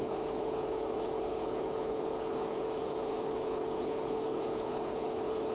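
A steady electrical hum, one held mid-pitched tone over a faint hiss, unchanging throughout.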